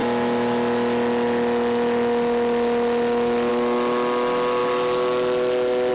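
Rossion Q1's twin-turbocharged V6 running under load during engine break-in, holding steady revs, its pitch creeping slightly higher in the second half.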